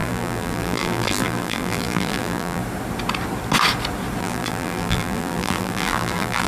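Box cutter slitting the seal of a small cardboard box, with scattered faint scrapes and clicks as the box is handled; the loudest is a sharp click about three and a half seconds in.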